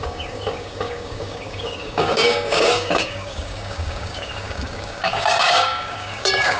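Steel kitchenware clattering: a steel plate used as a lid is handled on a wok (kadai) and a metal spatula clinks against the pan. It comes in a few short bursts of clatter with ringing, about two and a half seconds in, about five and a half seconds in and once more just after.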